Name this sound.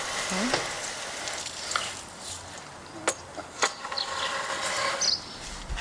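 machine hum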